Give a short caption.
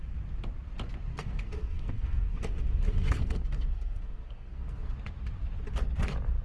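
Gale-force wind gusting against a house, heard from inside a bedroom.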